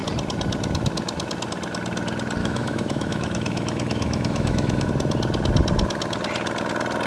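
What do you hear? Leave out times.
Single-cylinder Kubota diesel two-wheel tractor pulling a loaded trailer of rice sacks through deep mud, its engine chugging under load and growing steadily louder as it comes closer.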